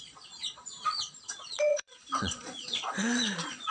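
Chickens calling: many short, high chirps repeat several times a second throughout, with a longer, lower call about two and a half seconds in.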